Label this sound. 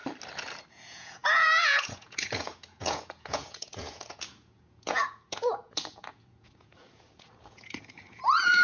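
child and toy cars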